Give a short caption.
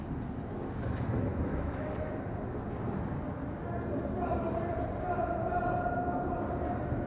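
Ice hockey game sound in an indoor rink: a steady rumble of skates on ice and arena noise.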